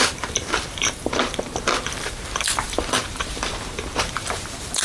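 Biting and chewing through crisp, extra-crunchy pizza crust: a string of short crunches and crackles, the sharpest right at the start and again about five seconds in.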